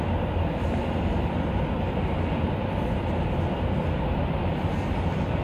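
Steady low rumble and hum of background noise, even throughout, with no distinct knocks or clicks.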